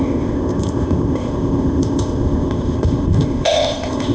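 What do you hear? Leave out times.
Condiment bottles and a plastic cup being handled and set down on a kitchen counter: scattered short clicks and knocks.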